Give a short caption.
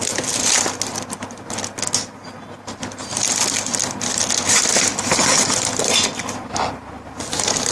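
Plastic book covers and a clear plastic bag crinkling as the covers are handled and turned over one by one. The crinkling comes in three spells, with short quiet gaps between them.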